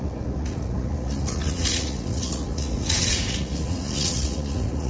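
Crispy roasted seasoned seaweed sheets crackling as they are bitten and chewed, in a run of irregular sharp crunches that starts about a second in.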